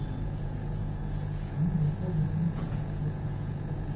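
Small AC induction motor running under TRIAC speed control, giving a steady low hum.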